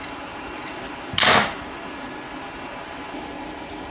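Scissors cutting through a knit cotton sock: a few faint blade clicks, then one loud snip about one and a half seconds in.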